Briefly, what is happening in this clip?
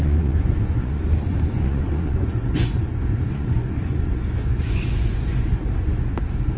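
A city bus running, heard on board.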